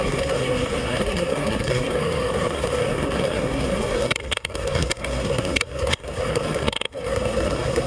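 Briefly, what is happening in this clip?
Wind rushing over a bicycle-mounted camera at speed on a mountain road, with road rumble underneath; the noise cuts out sharply for a moment many times.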